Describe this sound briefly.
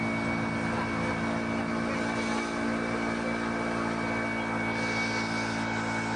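Engine of a moving road vehicle, heard from on board, running steadily at an even speed as a constant drone.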